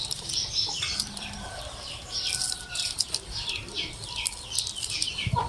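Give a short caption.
Dry rattan strips rustling, clicking and scraping against one another as they are bent and woven by hand.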